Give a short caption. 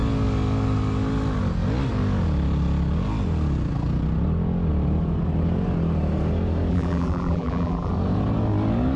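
Off-road vehicle engine working in soft dune sand, revs rising and falling over and over.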